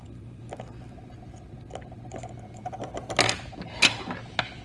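Light clicks and taps of metal tools on a glass watch glass and bench while a lump of sodium metal is cut, with a quick run of clicks about three and a half seconds in and the sharpest click just after.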